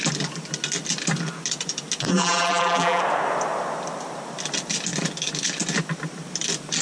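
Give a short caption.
Pistol shots at an outdoor range: many sharp cracks scattered throughout.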